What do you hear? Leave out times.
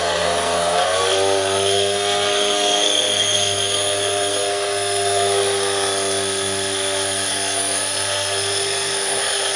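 Maktec electric drill running under load, boring through the steel shaft of a washing machine gearbox.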